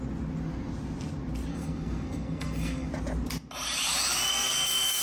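Low rumbling handling noise, then about three and a half seconds in a cordless angle grinder spins up with a rising whine and grinds a metal mounting bracket, settling into a steady high whine as notches are cut so the bracket clears the compressor's fins.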